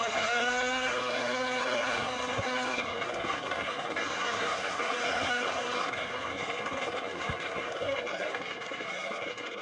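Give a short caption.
Electric dirt bike's motor whining under way, its pitch rising and falling as the speed changes, with scattered low knocks beneath it.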